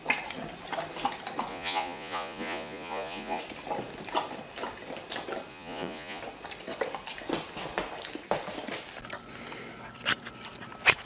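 Dogs smacking and licking their mouths on sticky peanut butter: a fast, irregular run of wet smacking clicks.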